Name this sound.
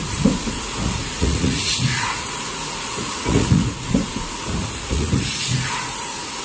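mask machine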